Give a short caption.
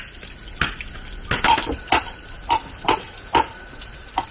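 A tool striking repeatedly: a few scattered sharp knocks.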